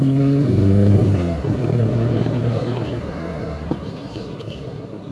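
BMW adventure motorcycle's engine accelerating away, shifting up a gear about one and a half seconds in, then fading steadily into the distance. A single sharp click about three and a half seconds in, and birds chirping as the engine dies away.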